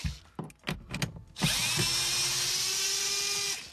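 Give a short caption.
Cordless drill spinning a 7 mm socket on an extension to back out dash-pad bolts.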